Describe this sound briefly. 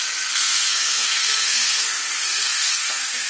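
Philips OneBlade electric trimmer running as it dry-shaves stubble on the cheek and jaw.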